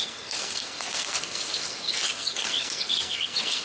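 Small birds chirping: a run of short, quick up-and-down calls in the second half, over a faint outdoor background hiss.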